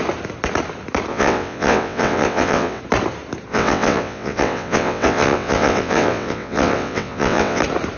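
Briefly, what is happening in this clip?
Aerial fireworks display going off.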